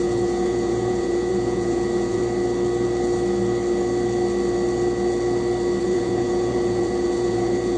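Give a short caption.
Oven running while baking: a quiet, steady electrical hum made of several held tones.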